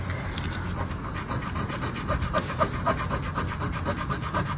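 A coin scratching the coating off a paper lottery scratch card, faint and quick, in even back-and-forth strokes.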